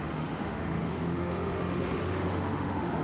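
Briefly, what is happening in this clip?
A large engine running with a low, steady hum.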